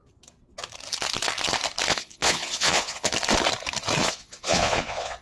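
Foil wrapper of a baseball card pack being torn open and crinkled by hand: a dense crackling rustle that starts about half a second in and stops shortly before the end.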